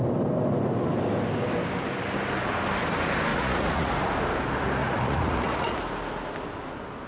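Street traffic: a vehicle goes by, its noise swelling to a peak about midway and then fading, with a few sharp clicks and a low thump about five and a half seconds in.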